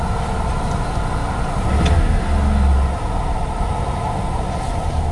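1993 Ford Econoline van's engine idling in park, heard from inside the cab: a steady low rumble that swells for about a second midway. It is running rough and rich, a fault the owner narrows down to the throttle position sensor.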